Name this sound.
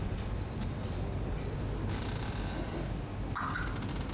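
cricket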